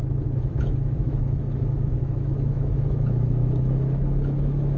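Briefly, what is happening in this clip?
Polaris RZR side-by-side engine running steadily under way, a low drone whose pitch shifts slightly a couple of times, with light ticks of gravel from the dirt road.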